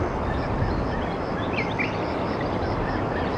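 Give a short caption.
Birds chirping, many short rising and falling calls, over a steady background hiss.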